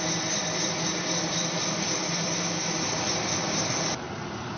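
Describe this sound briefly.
Fracino Roastilino hot-air coffee roaster running, its blower forcing air up through the beans in a steady, loud whirring hiss.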